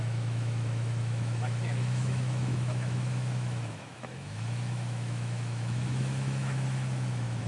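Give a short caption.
Toyota Tacoma pickup's engine working under load as it crawls up a steep rock climb.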